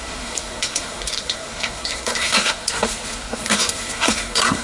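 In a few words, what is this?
laptop handling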